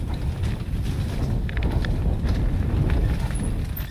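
A mountain bike running down a rocky dirt trail: the tyres rumble over the ground and the bike clatters, with short knocks from rocks and roots. Heavy wind buffets the GoPro's microphone at riding speed.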